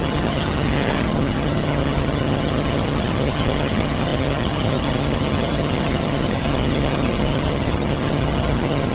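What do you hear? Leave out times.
The front-mounted NQ160N4 engine of a Yangzijiang WG6100NQC4 city bus running steadily while the bus drives, heard inside the cabin.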